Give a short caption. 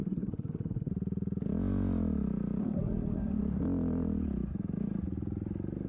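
Dirt bike engine running under way.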